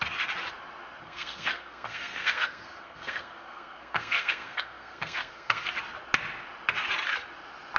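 Steel Venetian plaster trowel scraping and rubbing Grasello lime plaster across a board in short, repeated strokes, with a few sharp clicks.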